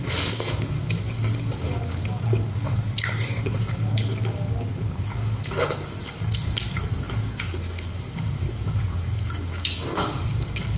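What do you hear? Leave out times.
Wet, sticky eating sounds of bare fingers mixing and squeezing cooked rice with fish curry on a steel plate, with many small moist clicks and chewing. A few brief, louder hissy sounds stand out along the way.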